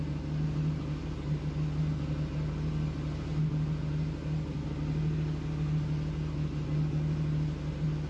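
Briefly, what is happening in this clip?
Fishing boat's engine running steadily under way, a loud constant low drone, with water rushing in the wake behind the stern.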